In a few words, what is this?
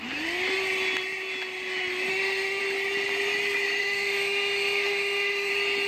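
car vacuum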